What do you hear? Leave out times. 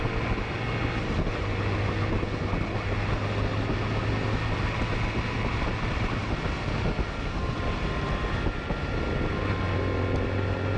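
Police motorcycle engine at speed, rising in pitch again and again as it accelerates through the gears, over heavy wind and road noise. A two-tone siren alternates between two high notes on and off.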